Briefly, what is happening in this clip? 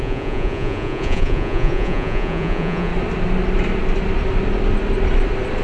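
Inside the cabin of an Ikarus 412 trolleybus under way: a steady electric drive hum with a couple of held tones, over tyre and road rumble, rising and easing a little as the vehicle changes speed.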